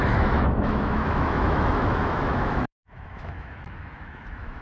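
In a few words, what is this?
traffic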